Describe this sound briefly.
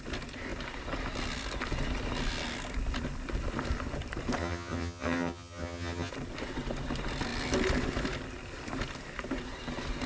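A 2021 Mondraker Crafty Carbon R electric mountain bike ridden along a dirt trail: tyre noise with frequent clicks and rattles from the bike over bumps, and a steady low hum underneath.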